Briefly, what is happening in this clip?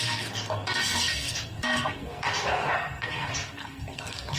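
Steel spoon stirring thin buttermilk and gram-flour batter in a metal kadhai, scraping and clinking against the pan in irregular strokes.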